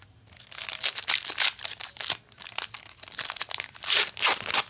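Trading-card packaging crinkling and tearing by hand: a quick, irregular run of crackles with louder rips about one and a half seconds in and again near the end.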